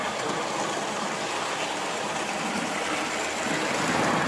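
OO gauge model diesel locomotive and coach running along the layout track: a steady whirr of the small motor and the wheels on the rails, a little louder near the end.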